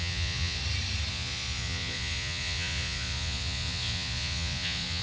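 Steady background hiss with a low hum underneath, unchanging and without distinct events.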